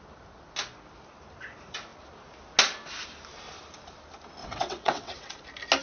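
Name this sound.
cordless drill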